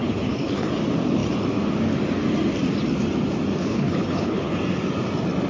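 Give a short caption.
Steady low rumble of a distant airliner's jet engines at taxi power: the Airbus A350-900's Rolls-Royce Trent XWB turbofans, heard from far off.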